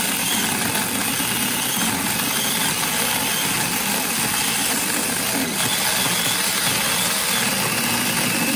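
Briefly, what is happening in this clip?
Cordless mini chainsaw running steadily as its chain cuts through a green log without bogging down or stalling. The saw is powered by freshly fitted 3000 mAh 18650 lithium cells.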